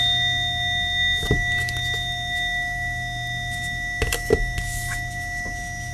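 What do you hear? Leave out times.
A struck metal singing bowl ringing out after a single strike, its clear tones slowly fading.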